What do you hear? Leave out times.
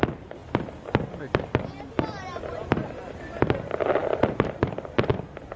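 Large aerial fireworks display.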